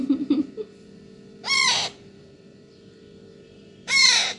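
Parrot chick being hand-fed from a spoon: a quick run of short low pulses at the start, then two loud begging squawks about two and a half seconds apart. The chick is still calling for more food.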